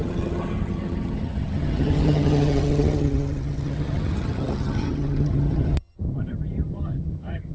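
A vehicle engine running close by, its pitch rising and falling gently, cutting off abruptly near the end; brief voices follow.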